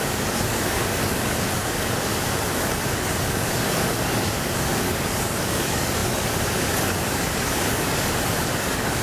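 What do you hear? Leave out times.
Steady rain falling, a dense even hiss with no breaks or separate drops standing out.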